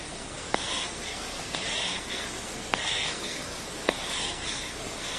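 Newborn baby's soft breaths, about one a second, while he sucks on his mittened fist, with a few faint clicks from the sucking.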